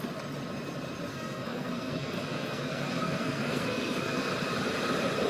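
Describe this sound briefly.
Indian Railways WAG-9-class electric freight locomotive hauling a goods train: steady rumble of wheels on the rails with a faint steady whine, growing louder as the train approaches.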